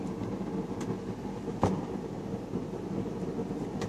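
Steady low room hum, with faint paper and handling sounds as the pages of a large, heavy art book are turned; a sharp click a little before the midpoint.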